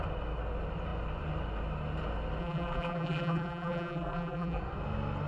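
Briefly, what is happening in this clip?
Side-by-side UTV engine heard from inside the cab.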